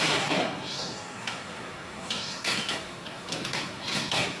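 Plastic food containers being slid and set down on a countertop: several brief scraping and knocking sounds, the loudest right at the start.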